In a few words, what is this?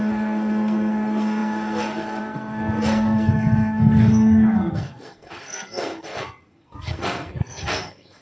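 animal call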